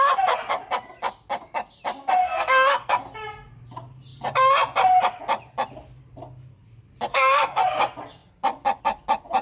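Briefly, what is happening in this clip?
A domestic hen cackling.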